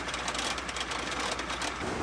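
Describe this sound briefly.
A tank's 38.8-litre V12 diesel engine idling with a dense, steady clatter; the owners think a few cylinders are not firing.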